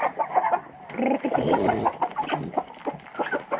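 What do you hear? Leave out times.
A flock of domestic chickens clucking and squawking in many short calls, hungry at feeding time.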